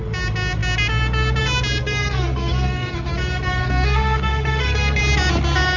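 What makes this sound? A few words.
tractor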